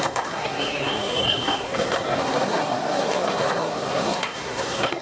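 Skateboard wheels rolling on concrete, with a few sharp clacks of the board, most of them close together near the end.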